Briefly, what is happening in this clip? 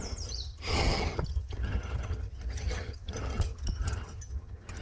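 A rock climber breathing hard in bursts while climbing, with scattered clicks and clinks of climbing gear as a quickdraw's carabiners are handled and clipped to a bolt.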